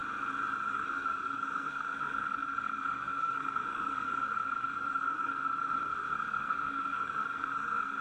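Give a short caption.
Wright Stander stand-on mower running steadily while mowing, with the engine and cutting deck giving a constant high whine over the engine note.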